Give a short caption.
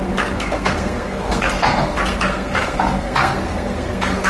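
General indoor school atmosphere: irregular short knocks, clatter and door-like bumps over a steady background hum.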